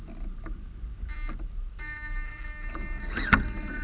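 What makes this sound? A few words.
boat hull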